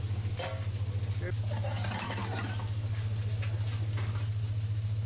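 Fish fillets sizzling on a barbecue grill as flames flare around them, over a steady low pulsing hum, with a short metallic clatter about two-thirds of half a second in and a louder crackle of noise around one and a half seconds in.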